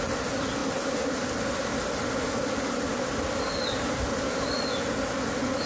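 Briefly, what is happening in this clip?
Steady insect buzzing, like a swarm of bees or flies.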